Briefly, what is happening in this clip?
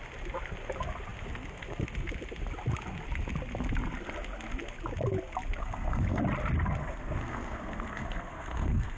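Muffled underwater sound picked up by a camera in a waterproof housing.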